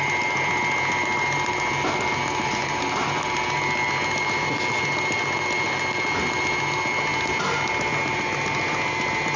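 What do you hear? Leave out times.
KitchenAid stand mixer running steadily with a constant motor whine and gear hum, its flat beater churning cake batter in a stainless steel bowl.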